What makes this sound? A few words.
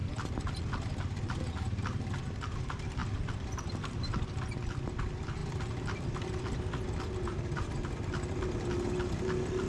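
horse hooves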